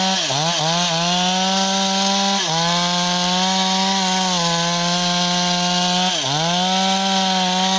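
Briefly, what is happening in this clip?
Two-stroke gas chainsaw cutting through a tree trunk at full throttle.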